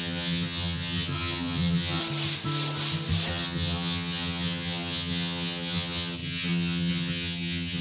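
Hand sanding a cedar strip kayak deck with 100-grit sandpaper: an even rhythm of quick back-and-forth rasping strokes, several a second, working along the grain. This is the final hand sanding that takes out the orbital sander's swirl marks.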